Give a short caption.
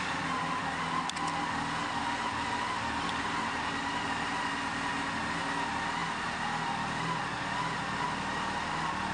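2007 Yamaha FJR1300A's inline-four engine, fitted with an aftermarket exhaust, starts with a brief flare and settles into a steady idle.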